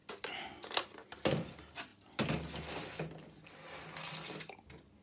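Handling noises on a workbench: a sharp click about a second in, a very short high beep just after, then a couple of seconds of soft rustling and scraping.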